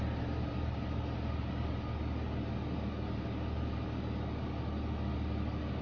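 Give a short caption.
MG ZT-T V6 190's 2.5-litre KV6 V6 engine idling steadily at about 900 rpm, heard from inside the cabin.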